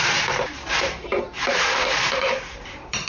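Thick banana-and-milk fruit smoothie being poured from a blender jug into a wine glass: soft, uneven rushing swells of the pour, then a few light clicks near the end.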